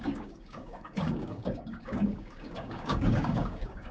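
Water slapping and sloshing against the hull of a small boat at sea, coming in uneven surges.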